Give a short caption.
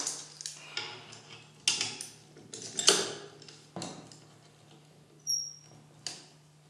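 Metal bar clamps clanking and knocking against each other and the bench as they are tightened onto glued bentwood rings.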